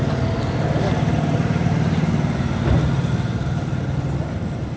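A steady low engine hum, with one short knock about three seconds in.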